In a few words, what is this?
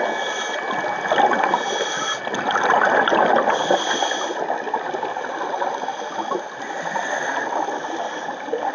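water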